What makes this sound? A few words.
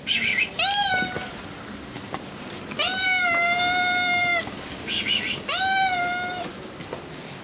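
cat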